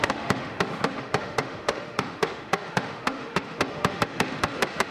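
Fireworks comets launching from the ground in fan-shaped volleys. They fire in a rapid, even run of sharp reports, about four a second.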